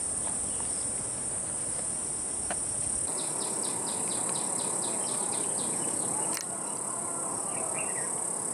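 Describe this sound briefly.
Steady high-pitched chorus of insects in woodland.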